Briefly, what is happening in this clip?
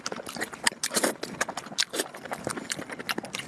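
Close-miked eating sounds: a person chewing and biting food in a dense, irregular stream of small clicks.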